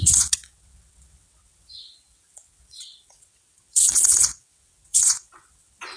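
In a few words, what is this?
touchscreen taps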